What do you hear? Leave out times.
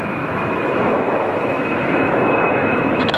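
Embraer KC-390's two IAE V2500 turbofan engines during a low display pass.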